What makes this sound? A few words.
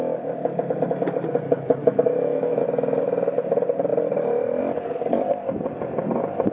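scooter engine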